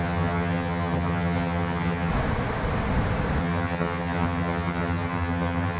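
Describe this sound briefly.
Surf washing steadily onto a sandy beach, with wind buffeting the microphone.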